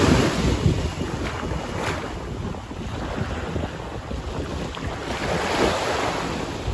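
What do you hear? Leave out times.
Ocean surf.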